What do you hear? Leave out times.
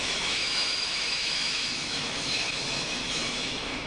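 Train moving along a station platform.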